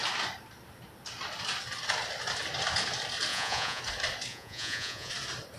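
Heavy rain pouring down on the deck and trees, an even hiss that drops away briefly about a second in and then comes back.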